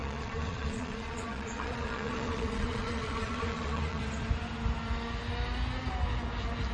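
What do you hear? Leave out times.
Electric motor of a HobbyKing Aquaholic V2 RC speedboat whining at a steady pitch as the boat runs at speed across the water.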